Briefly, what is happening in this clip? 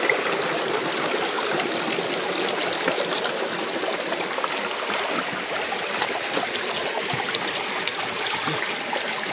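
Shallow stream running and trickling steadily over rocks, with splashing from a hand net being swept through the water and a person wading.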